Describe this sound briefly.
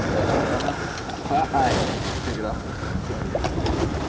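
Low background noise.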